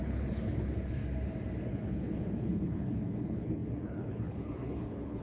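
Distant jet engine noise from the USAF Thunderbirds' F-16 Fighting Falcon formation flying overhead: a steady, deep rumble that fades slightly toward the end, with wind buffeting the microphone.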